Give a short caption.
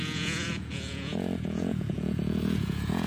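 Honda CRF250 four-stroke single-cylinder dirt bike engine.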